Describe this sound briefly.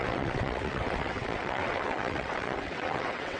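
Heavy rain falling in a gale, with gusting wind buffeting the microphone.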